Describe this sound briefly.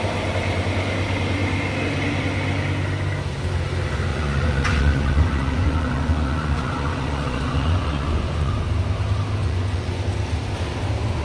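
Steady low engine drone, with other engine sounds over it whose pitch slides up and down as they come and go.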